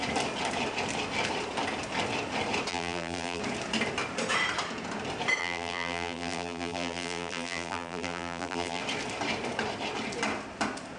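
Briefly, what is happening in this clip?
Sliced onions, green chillies and curry leaves sizzling in oil in a metal pan. A metal ladle stirs and scrapes through them, clinking and clattering against the pan over and over.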